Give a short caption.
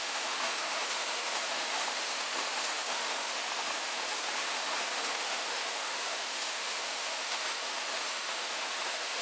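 Steady soft rain falling: an even hiss of many small drops, mostly high-pitched with little low rumble.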